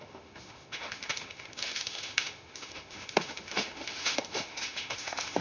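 Close handling of a black cardboard box and its packaging: a rustle and crinkle about half a second in, then a run of sharp knocks and taps.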